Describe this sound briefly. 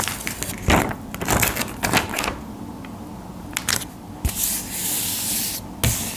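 Paper sticker being peeled slowly off its backing.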